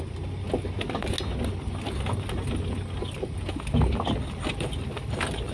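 Cabin noise of a Toyota Kijang driving over a rough dirt track: a steady low engine hum with scattered rattles and knocks from the bumpy ground, and one heavier knock about halfway through.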